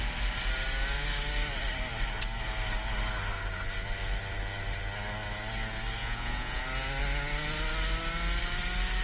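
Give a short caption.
Rotax Max 125cc single-cylinder two-stroke kart engine under load.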